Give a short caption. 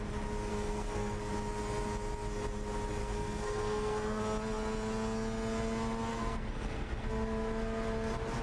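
A 1982 Mazda RX-7's 13B rotary engine racing at high revs, heard from inside the stripped cabin. Its pitch holds steady for long stretches, falls sharply several times and climbs again as the car accelerates.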